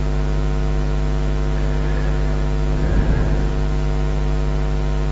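Steady low electrical mains hum with a stack of even overtones, picked up in the recording chain; a faint brief noise about three seconds in.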